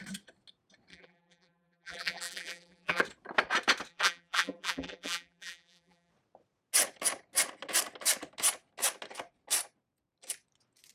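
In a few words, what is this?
hand tools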